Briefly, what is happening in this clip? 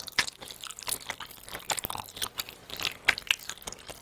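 Close-miked chewing of a giant cheese ball: bread crust crunching and stretchy melted cheese being chewed, with many irregular sharp mouth clicks and smacks.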